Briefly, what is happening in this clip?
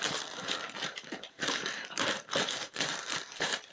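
Plastic film wrapping being torn open and crinkled by hand: a run of tearing and rustling.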